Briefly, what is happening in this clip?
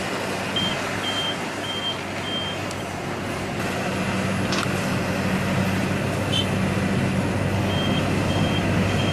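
Heavy diesel earthmoving machines running steadily at a recovery of a mired excavator.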